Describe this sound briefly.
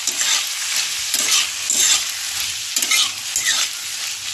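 Metal spatula scraping and clinking against a metal kadhai as peas, onions, capsicum and green chillies are stirred, with the vegetables sizzling in hot oil. The strokes come in a quick, irregular run.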